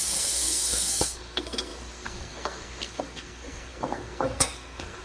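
Heating torch (flame wrench) hissing loudly on the seized tank-track joints to free them, stopping sharply a little over a second in. Then light metallic clicks and a few soft knocks as a steel track tool is handled on the track.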